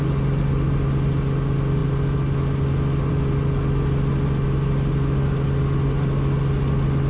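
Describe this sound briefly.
Helicopter in flight: a loud, steady drone with a strong low hum and several fainter, higher steady tones above it, unchanging throughout.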